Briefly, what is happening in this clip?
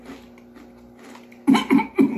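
Takis Fuego Wavy corn chips being bitten and chewed.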